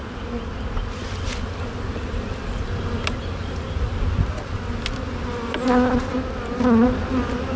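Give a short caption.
Honey bees buzzing around an opened hive, a steady hum.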